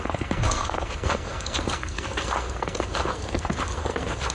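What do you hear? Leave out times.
Footsteps crunching on packed snow at a steady walking pace, with a low rumble under them.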